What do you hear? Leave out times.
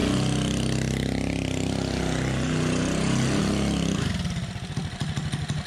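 Predator 212 single-cylinder four-stroke engine on a drift trike, revving up and down as the trike is ridden, its pitch rising and falling.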